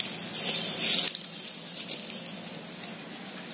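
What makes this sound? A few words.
kite hummer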